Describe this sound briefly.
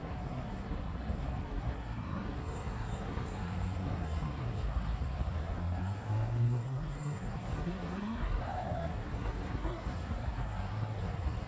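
Busy city street traffic: cars and buses running past in a steady rumble.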